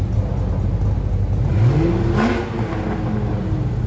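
Two V8 engines idling together, a Mustang Cobra's 4.6 L DOHC V8 breathing through a catted X-pipe and Violator mufflers and a Chevrolet square-body pickup. About two seconds in, one engine is blipped, its pitch rising and then settling back.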